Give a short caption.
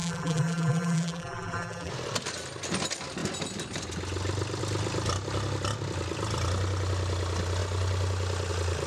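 Sonalika DI 22 compact tractor's diesel engine revving up and down several times as the tractor rears its front wheels off the ground.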